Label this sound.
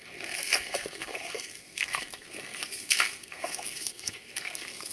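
duck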